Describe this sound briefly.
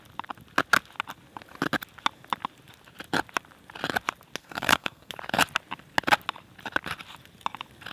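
Carving knife shaving oak by hand.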